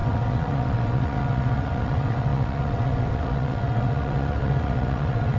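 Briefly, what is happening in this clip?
Metra commuter train of bilevel cars braking to a stop.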